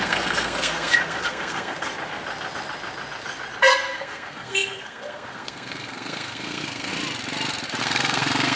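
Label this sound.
street traffic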